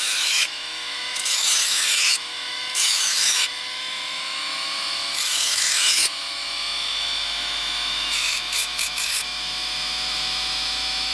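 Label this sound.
electric motor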